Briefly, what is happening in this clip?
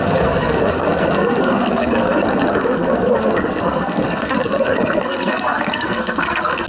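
Underwater bubbling and rushing water during a scuba dive, heard through the camera's housing.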